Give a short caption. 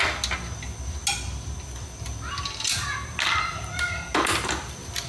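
Scattered metallic clicks and knocks of hand tools and fasteners being handled.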